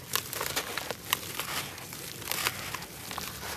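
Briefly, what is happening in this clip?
A water-soaked block of grainy red dirt crunching and crumbling as hands squeeze and break it apart in muddy water: a dense, irregular crackle with a few louder cracks.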